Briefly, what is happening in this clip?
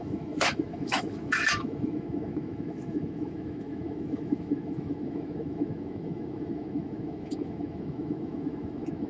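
Steady low hum of bench equipment, with light clicks and taps of a soldering tool against a laptop motherboard during desoldering.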